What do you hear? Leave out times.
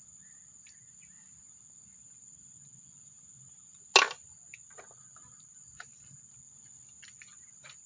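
Steady high-pitched drone of crickets, with faint soft handling sounds of hands kneading a wet mixture in a plastic bowl.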